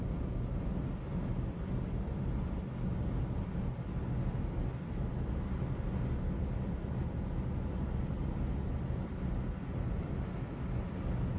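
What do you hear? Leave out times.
Steady drone of a semi truck's engine and tyre and road noise, heard inside the cab while cruising at highway speed.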